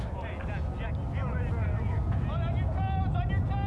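Outdoor soccer field ambience: a steady low rumble with faint, distant voices calling out.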